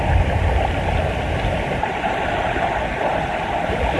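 Steady wash of small waves breaking on a sandy shore, with an irregular low rumble underneath.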